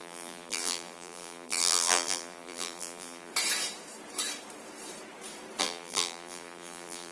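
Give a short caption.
Metal spatula scraping and knocking against a metal kadhai in irregular strokes as thin vermicelli is stirred and roasted in a little ghee.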